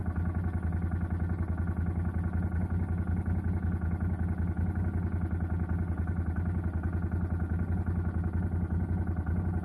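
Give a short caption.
CF Moto 850 quad's V-twin engine running steadily at low, even revs, heard close up.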